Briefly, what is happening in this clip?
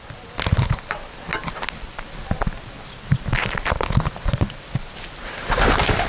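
Irregular clicks and rubbing from a finger moving over the phone's microphone, with domestic pigeons cooing.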